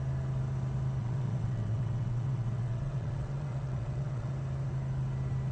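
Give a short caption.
Tucker 1544 Sno-Cat's engine running steadily under way on a snow trail, heard from inside the cab as a loud, even low drone that holds one pitch throughout.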